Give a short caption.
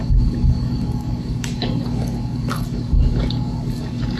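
Close-miked wet chewing and biting on barbecued pork ribs, with soft mouth clicks.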